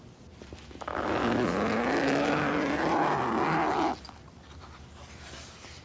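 Zipper of a body bag pulled open in one long rasp of about three seconds, starting about half a second in and stopping suddenly.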